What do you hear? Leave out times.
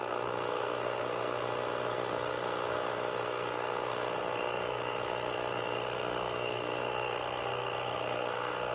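ASMAX T10 portable tyre inflator's compressor running steadily, pumping air into a camper van tyre to bring it up from about 5.4 to a preset 5.5 bar.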